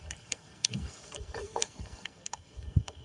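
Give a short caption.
Scattered knocks and clicks with a few heavier thumps: gear and bodies shifting against the hull of a small fishing boat.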